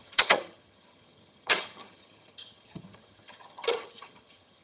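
Three short, sharp clicks or snaps, the first a quick double, from a hand tool and wiring being worked in a car's interior.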